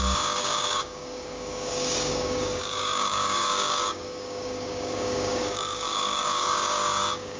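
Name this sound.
bench grinder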